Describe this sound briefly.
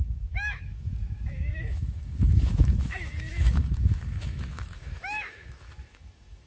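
Wind rumbling on the microphone.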